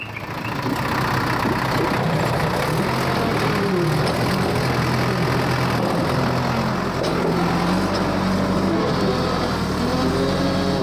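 JCB 3DX backhoe loader's diesel engine working under load, its revs rising and falling as it loads mud. It builds up about half a second in and then runs loud and steady.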